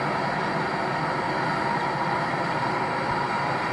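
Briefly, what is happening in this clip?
Steady airport ramp noise: an even drone with a faint steady whine running through it, unchanging throughout.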